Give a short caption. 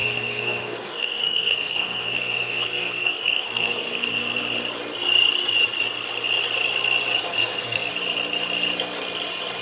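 Enshu SBV400 CNC vertical machining centre milling a metal block under flood coolant.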